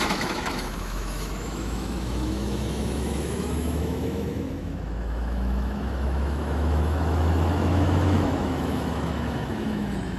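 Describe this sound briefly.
Natural-gas Peterbilt garbage truck with an Amrep automated side-loader arm: a run of clunks and bangs as the arm shakes out and sets down a cart.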